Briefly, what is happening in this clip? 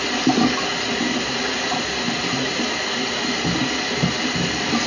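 Sink tap running steadily, its stream splashing over and through a small wet plush toy as it is rinsed.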